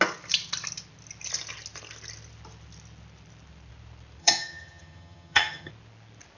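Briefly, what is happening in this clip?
Milk poured from a stainless steel measuring cup into a stainless mixer bowl of thick peanut butter batter: faint splashing and dripping, with a few sharp metal-on-metal clinks of the cup against the bowl.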